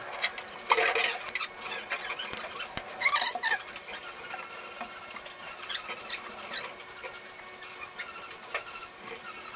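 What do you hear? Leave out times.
Hands working wire splices and tape at an overhead junction box: rustling, clicks and crackles.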